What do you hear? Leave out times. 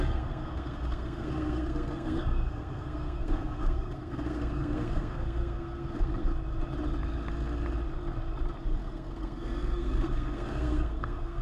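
Dirt bike engine running under load on rough single track, its revs rising and falling as the rider works the throttle, with a few sharp knocks.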